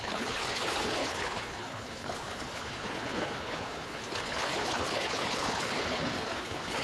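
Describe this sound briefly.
Waves washing onto the riverbank.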